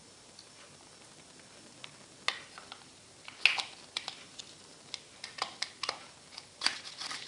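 Green plastic hand-held garlic grater being worked: a garlic clove is pressed in its cylinder and slid over the steel grating plate, giving irregular clicks and short scraping rasps of plastic and garlic on metal. The first two seconds or so are quiet, and the scrapes come more thickly near the end.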